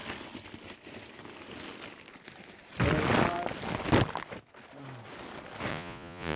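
Christmas wrapping paper rustling and crinkling as a present is unwrapped by hand, with a brief vocal sound about two and a half seconds in.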